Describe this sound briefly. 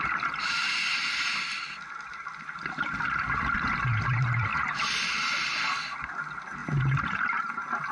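Scuba diver breathing through a regulator underwater: a steady hiss.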